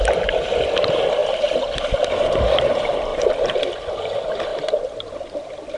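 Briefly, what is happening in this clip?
Swimming-pool water heard through an underwater camera.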